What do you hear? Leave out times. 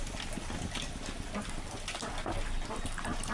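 Wet hands working a split fish over a plastic basin of water: scattered small clicks, taps and squelches as the flesh and bones are handled. A few faint animal calls sound in the background.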